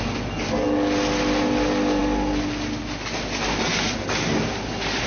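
Vertical form-fill-seal chips packaging machine running, with a steady mechanical noise. A held, pitched tone sounds from about half a second in to about two and a half seconds in, and a short loud hiss comes about three and a half seconds in.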